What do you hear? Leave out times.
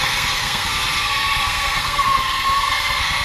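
A high, steady mechanical whine from a running motor, its pitch wavering slightly.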